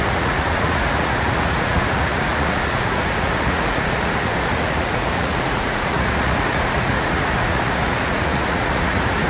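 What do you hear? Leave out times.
Steady rush of wind over the microphone of a tail-mounted camera on a radio-controlled electric airplane in flight, an even hiss with no clear motor whine.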